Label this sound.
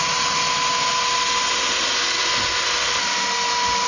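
belt sander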